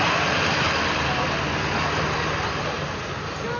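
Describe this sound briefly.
A pickup truck towing a large trailer passes slowly with a steady low engine hum over crowd chatter.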